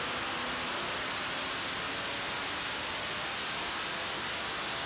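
GM LS3 6.2-litre aluminium V8 crate engine with long-tube headers running hard on an engine dyno with its stock camshaft. It is very loud and steady, recorded so hot that it comes through mostly as a dense, distorted roar.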